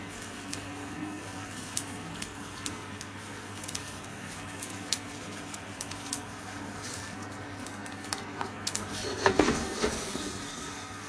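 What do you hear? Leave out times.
Steady kitchen background hum, with light clicks and rustles as gloved hands handle pieces of steamed pitha on a plate.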